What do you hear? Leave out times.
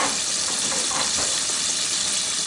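Dry-battered fish fillets deep-frying in hot oil in a pot.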